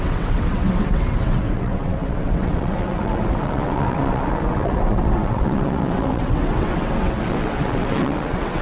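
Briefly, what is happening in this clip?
Steady outdoor noise of wind rumbling on the microphone over the wash of ocean surf and the inlet's moving water.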